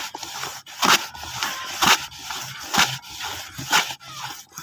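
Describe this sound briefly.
Kepok bananas being sliced on a pasah, a hand-pushed wooden slicer with a steel blade.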